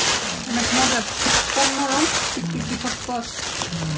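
Thin plastic shopping bag crinkling and rustling as a hand rummages among mangoes inside it, with quieter voices underneath.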